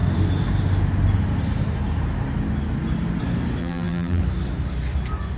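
Low engine rumble of a motor vehicle, slowly fading away. Faint bird chirps come in near the end.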